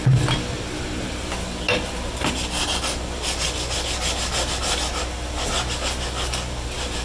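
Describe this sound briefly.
Steel chisel blade rubbed back and forth on a whetstone, a steady scraping as the edge is sharpened, with a dull knock and a few sharp clicks as the tool is shifted on the stone.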